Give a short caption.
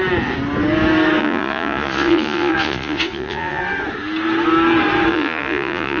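A herd of cattle mooing, many calls overlapping one after another.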